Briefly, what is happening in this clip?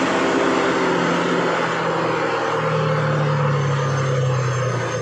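Heavy diesel vehicle engine running while climbing a hairpin bend on a ghat road, heard from inside the cab.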